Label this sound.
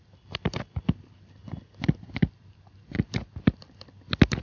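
stylus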